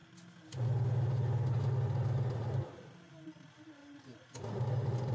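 Washing machine wash motor driving the pulsator in an empty tub, a steady hum in the agitation cycle. It runs for about two seconds, stops for a moment, then starts again near the end.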